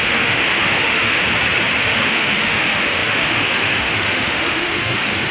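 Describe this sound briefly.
Waterfall and rapids rushing over rocks: a loud, steady hiss of falling and tumbling water.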